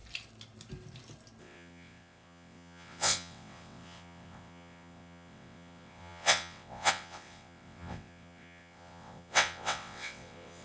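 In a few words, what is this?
knife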